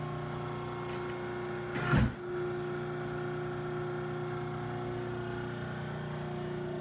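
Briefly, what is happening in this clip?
Large die-cutting press sitting with its hydraulic pump motor running, a steady mechanical hum with a few held tones.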